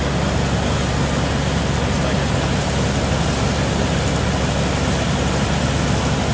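Steady din of a building construction site: a continuous low engine hum of heavy machinery under a dense wash of noise.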